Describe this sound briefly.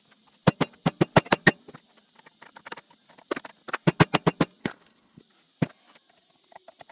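Hand ratchet clicking in about six short, rapid bursts, with a few single clicks between them, as bolts in a three-jaw lathe chuck body are turned.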